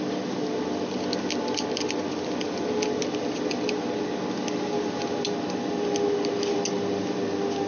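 Scattered small metallic clicks and ticks as the brushes and brush holders in a brushed 48 V golf cart motor's end housing are handled by hand, over a steady background hum.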